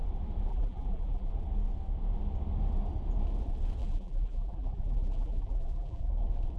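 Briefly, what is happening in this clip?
Volvo B9TL double-decker bus under way: a steady diesel engine drone with road rumble.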